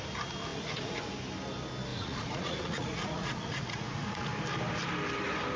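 A stick scraping and prying thick caked grease and grime out of the hub of a kitchen exhaust fan's blades, with scattered small clicks and a scratchy hiss that grows louder about four and a half seconds in.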